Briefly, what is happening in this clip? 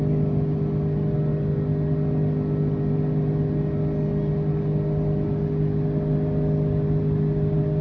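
Steady drone of an Airbus A330's jet engines heard inside the passenger cabin during the climb after takeoff: an even rumble with several steady hums, two of them wavering in a slow, regular beat.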